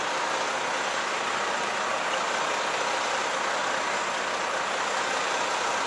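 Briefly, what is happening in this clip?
Steady running noise of a semi-truck, an even blend of engine hum and rushing noise with no breaks or sudden sounds.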